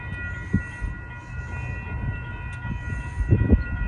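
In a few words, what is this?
wind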